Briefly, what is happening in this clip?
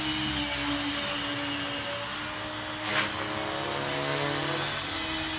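Align T-Rex 600 electric RC helicopter on a 12-cell pack, its motor and rotors making a loud, steady whine with several pitched tones.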